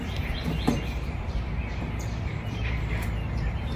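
Birds chirping in short calls over a steady low hum.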